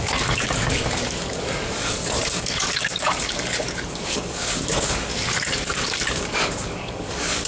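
Handfuls of raw potato cubes dropped into a pot of watery bean broth, plopping and splashing in irregular bursts.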